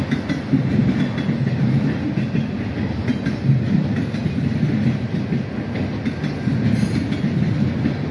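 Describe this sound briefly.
A long freight train of autorack cars rolling past close by: a steady rumble of steel wheels on the rails, with many small clacks running through it.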